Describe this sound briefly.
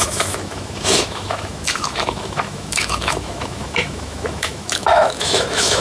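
A person chewing and biting food close to the microphone, in a string of short wet mouth clicks and brief smacking sounds.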